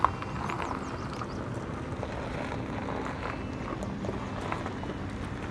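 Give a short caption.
Steady wind on the microphone with a vehicle engine running.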